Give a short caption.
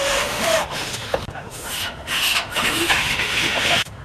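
Power drill running in short bursts, fixing roof tiles to a steel batten frame, with repeated knocks and clacks of the tiles being handled and laid.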